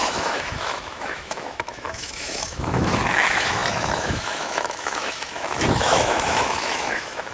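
Hockey skate blades scraping and carving on ice as a skater does backward crossovers, each push a swell of hissing scrape, the strongest about two and a half and five and a half seconds in.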